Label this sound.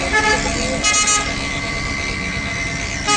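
vehicle horn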